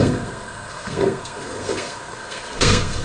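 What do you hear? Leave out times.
Scattered knocks and clicks of kitchen things being handled.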